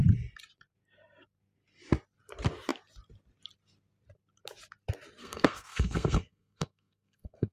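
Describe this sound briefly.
The thin cardboard box of a Nothing Phone (1) being pried and torn open close to the microphone: scattered crackles and crunches.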